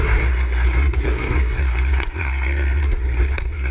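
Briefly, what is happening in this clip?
Enduro motorcycle engine running continuously under load while the bike is ridden over a rough, muddy trail. A heavy low rumble sits under it, with scattered short knocks from the bumps, as heard through an action camera mounted on the bike.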